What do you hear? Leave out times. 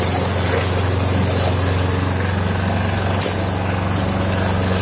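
Walk-behind gas lawn mower's single-cylinder engine running steadily at an even pitch while mowing. A few sharp clicks cut through.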